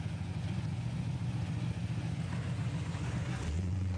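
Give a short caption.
Chevy K10 pickup's engine running steadily under load as the truck drives through a river.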